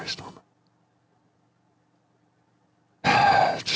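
A man's heavy sigh: one long breathy exhale about three seconds in, following a muttered word and a stretch of silence. It is a sigh of exasperation.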